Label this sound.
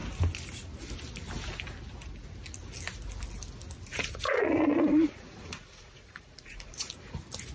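dog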